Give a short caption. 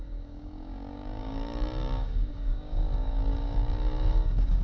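Honda CRF250L's single-cylinder four-stroke engine under way.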